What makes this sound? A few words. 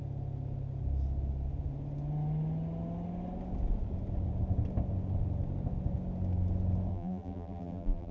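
car engine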